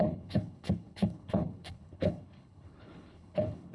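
Hand chopper (sechka) blade chopping carrot and onion in a wooden trough: sharp knocks of the steel blade through the vegetables onto the wood, about three a second, pausing for about a second midway.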